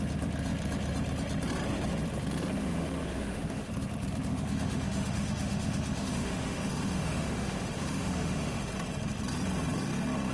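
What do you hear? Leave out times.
Buell XB12R Firebolt's 1203 cc 45-degree V-twin idling steadily.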